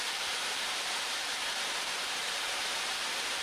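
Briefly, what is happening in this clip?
JAGM dual-thrust solid rocket motor firing on a static test stand.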